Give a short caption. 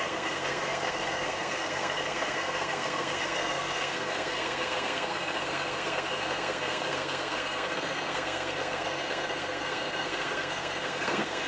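An engine idling steadily, a constant hum with several fixed tones.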